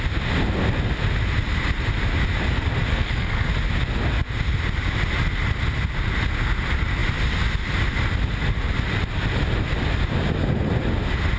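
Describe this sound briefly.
BMW R1150 GS boxer-twin motorcycle cruising steadily at highway speed. The engine's drone is mixed with wind rush and road noise.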